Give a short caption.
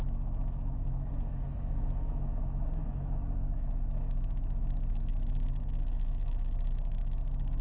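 Sea-Doo GTI 130 jet ski's three-cylinder four-stroke engine running steadily at low revs, a deep even drone that holds constant while the craft idles slowly forward.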